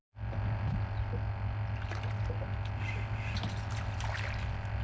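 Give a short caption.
Electric trolling motor running with a steady low hum, with scattered light clicks.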